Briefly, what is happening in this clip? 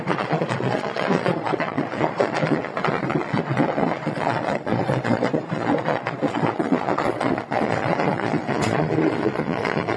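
Large open fire burning at a shopfront, with a dense, continuous crackling over a steady rush of noise.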